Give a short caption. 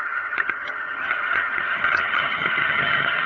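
Steady rush of wind and tyre noise on the camera microphone of a mountain bike coasting fast down a paved road, with frequent small clicks and rattles from the bike over the bumps. The loudness swells and dips a little as the speed changes.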